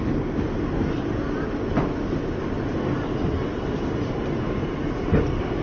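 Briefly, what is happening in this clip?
New York City subway car under way: the steady noise of the train running on the rails.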